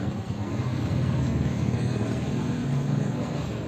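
A steady low engine hum, as from a vehicle idling.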